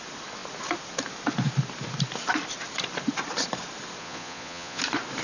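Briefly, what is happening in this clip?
Paper pages of a LEGO instruction booklet being handled and turned.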